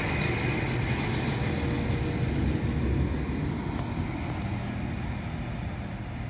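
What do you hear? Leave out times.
Iarnród Éireann 22000 Class diesel railcar running in along the platform.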